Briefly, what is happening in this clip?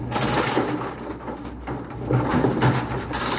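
Wooden cattle squeeze chute being worked: repeated sharp knocks and clacks of its gates and latches over a steady low hum.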